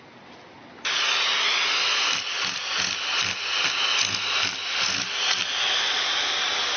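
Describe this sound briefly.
Vacuum cleaner running steadily, with a cat clinging to its hose, for most of the stretch.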